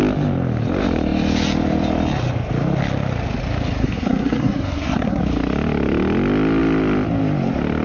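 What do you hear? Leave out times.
Motocross dirt bike engines revving hard on the track, their pitch climbing and dropping through gear changes and throttle.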